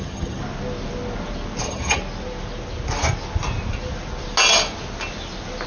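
Carpentry tools handled on pine boards while marking them: a few short scrapes and clicks, the loudest about two-thirds of the way through.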